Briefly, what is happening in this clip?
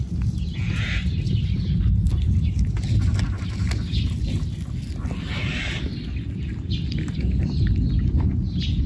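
Baby rabbits nibbling at a leafy apricot branch, with irregular patches of leaf and dry-grass rustling and small clicks over a steady low rumble.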